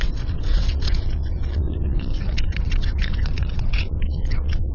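A raccoon eating leftover chicken scraps close to the microphone: irregular crunching and chewing clicks with some scraping, over a steady low hum.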